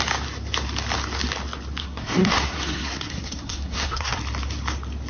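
Small plastic bag of diamond painting drills crinkling as it is squeezed and turned over in the hands.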